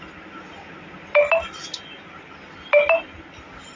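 A short double beep, repeated three times about a second and a half apart.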